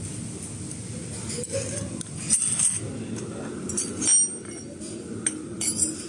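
Restaurant dining-room hubbub: a low murmur of diners, with porcelain and cutlery clinking several times, sharpest about two and four seconds in.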